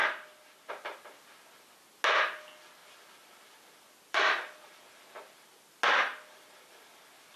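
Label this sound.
milk pitcher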